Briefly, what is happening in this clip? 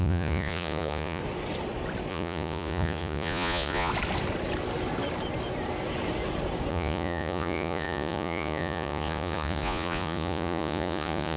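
Motorboat engine droning steadily over wind and water noise.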